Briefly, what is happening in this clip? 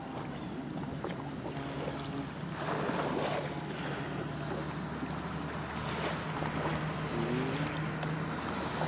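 Yamaha Wave Blaster jet ski's two-stroke engine running steadily.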